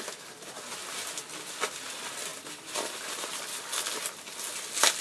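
Packaging rustling and crinkling as a wrapped parcel is cut open with scissors, with a few sharp clicks, the loudest about five seconds in.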